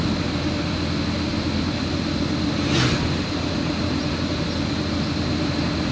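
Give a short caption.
Steady engine and tyre noise of a vehicle travelling on a smooth asphalt road.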